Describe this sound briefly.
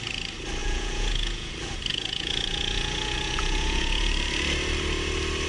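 Go-kart engine heard onboard at racing speed, its revs climbing in several long rises and dropping back again and again through the laps.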